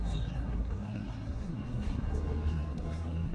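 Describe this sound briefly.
Cabin noise of a moving city bus.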